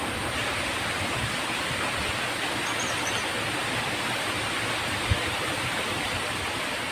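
Stream water rushing steadily over a low concrete weir, with a single dull thump about four and a half seconds in.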